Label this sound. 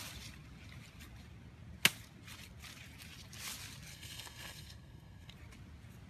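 leaves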